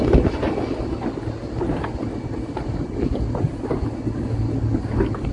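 Steady low machinery hum aboard a motor yacht, with light rubbing and knocking of cleaning on the deck and wind on the microphone.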